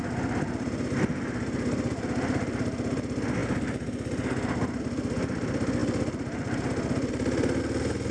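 Motorcycle engine running steadily at a constant cruise, over a steady rush of wind and road noise.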